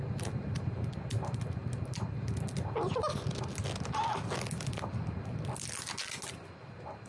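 A small cardboard cosmetics box handled and opened by hand: light clicks and rustling of the cardboard, with a longer scraping rustle about five and a half seconds in as the bottle is slid out, and one sharp click near the end.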